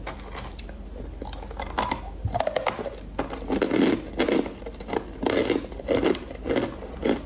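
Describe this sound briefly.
Hard ice being bitten and crunched between the teeth.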